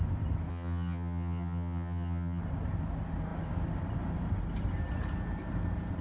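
Optare Solo single-deck midibus under way, heard from inside the passenger saloon: the steady engine and road noise of the bus on the move.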